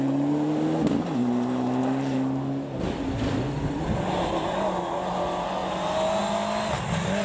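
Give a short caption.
Rally cars at full throttle on a loose gravel stage, heard in a run of separate passes. The engines rev up and drop sharply through quick gear changes, over the noise of tyres on gravel.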